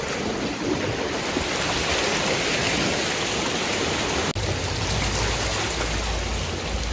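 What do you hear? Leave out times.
Small sea waves washing and breaking against shoreline rocks.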